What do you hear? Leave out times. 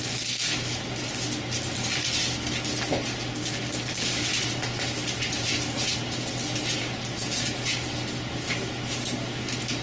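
Thin Bible pages being leafed through and turned by hand.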